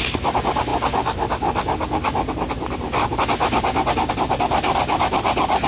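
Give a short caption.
Mechanical pencil lead scratching rapidly back and forth on lined paper as the sheet is shaded in, a quick rasping rhythm broken by several brief pauses.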